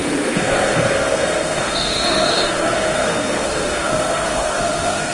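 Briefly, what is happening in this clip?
Football stadium crowd chanting in unison.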